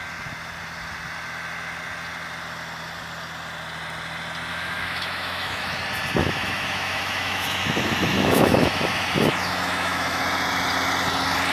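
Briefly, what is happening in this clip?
Zetor tractor's diesel engine running steadily as it pulls a seedbed harrow across tilled soil, growing louder as it passes close and fading as it moves away.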